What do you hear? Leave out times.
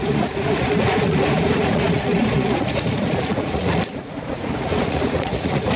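Wind rush and road noise on a bicycle-mounted camera riding fast on a road bike: a steady rough rumble with a few brief dips.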